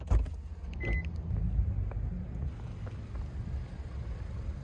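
Parking-lot noise: a steady low rumble, with a loud thump just after the start and a short high beep about a second in.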